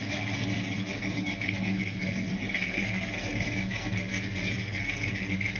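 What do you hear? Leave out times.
1970 Buick GS455's 455 cubic-inch four-barrel V8 idling steadily through its dual exhaust, a deep, even note.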